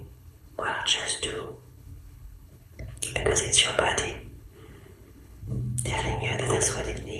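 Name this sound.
whispering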